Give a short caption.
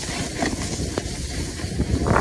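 Wind buffeting a phone's microphone while snowboarding downhill, mixed with the hiss of the board sliding over snow.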